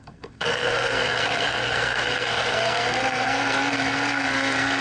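Elite electric citrus juicer starting up about half a second in and running with a steady motor whir as an orange half is pressed onto its spinning reamer. Its pitch rises slightly about three seconds in.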